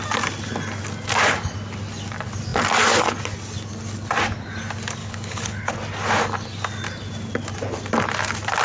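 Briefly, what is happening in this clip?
Dry red dirt clods crumbling in bare hands: irregular crunches, with loose powder trickling down into a plastic tub. Faint bird calls sound in the background.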